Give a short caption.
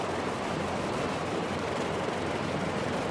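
Lockheed P-38F Lightning's twin Allison V-1710 liquid-cooled V-12 engines running steadily together on a ground run.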